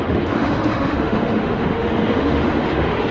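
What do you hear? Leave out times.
A dense fireworks barrage fired from the sides of the Taipei 101 skyscraper: many bursts run together into a loud, steady rumble with fine crackle above it and no single bang standing out.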